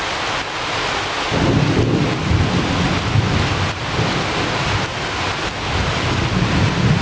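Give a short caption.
Steady, loud rain falling through tree foliage.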